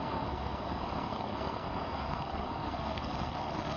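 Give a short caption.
Adventure motorcycle engine running steadily at cruising speed on a gravel road, mixed with wind rush on the microphone and tyre noise on the gravel.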